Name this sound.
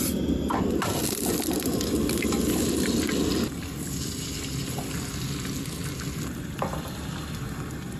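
cooking spray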